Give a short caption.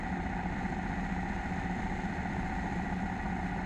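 Cruiser motorcycle engine running steadily at road speed, heard from a bike-mounted camera with wind and road noise.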